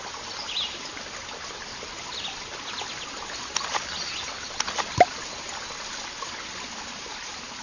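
Stream ambience: water trickling steadily, with scattered short bird chirps and a sharp water plop about four and a half seconds in, fading out near the end.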